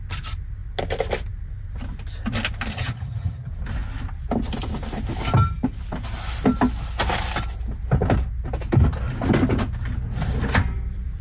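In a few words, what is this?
teaware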